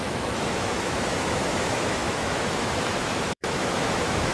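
Steady rush of hurricane-force wind through trees, a dense even noise with no let-up. The sound drops out completely for a split second about three seconds in.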